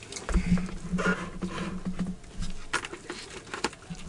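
Gloved hands handling and turning a plastic full-size football helmet: soft rubbing and crinkling with a few light clicks and knocks.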